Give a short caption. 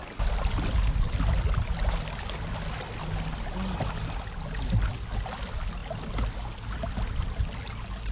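Water trickling and splashing along a fishing kayak's hull as it moves, over a steady low rumble.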